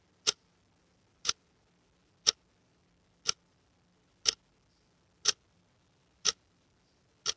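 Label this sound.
clock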